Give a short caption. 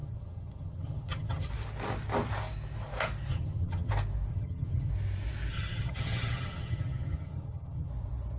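Light clicks and rattles from a wire crate.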